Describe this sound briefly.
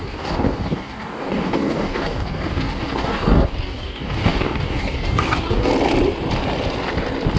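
Wind buffeting the microphone over the rumble and rattle of a mountain bike descending a rough dirt trail, with frequent knocks from bumps and roots.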